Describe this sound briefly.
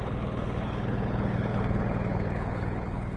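Carbureted gasoline engine of a Lincoln Electric Ranger GXT engine-driven welder running just after starting.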